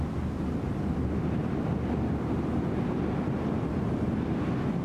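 Steady wind with a low rumble of gusts buffeting the microphone.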